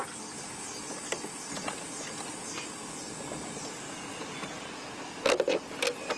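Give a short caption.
Plastic clicks and clatter as the air filter housing cover on an Audi A5 is worked loose and lifted off the intake.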